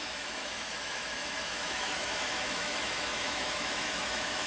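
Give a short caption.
Stanley STEL670 heat gun running, a steady rush of blown hot air as it heats a plastic PE-X water pipe to soften it for bending.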